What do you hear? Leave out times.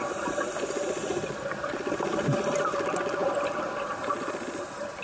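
Scuba diver breathing through a regulator underwater.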